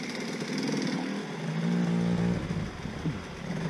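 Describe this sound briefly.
Enduro dirt bike engines revving hard in repeated bursts under load on a steep climb, each burst rising and falling in pitch.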